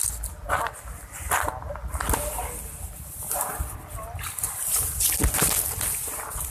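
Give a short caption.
Scattered rustling and knocking from gear being handled.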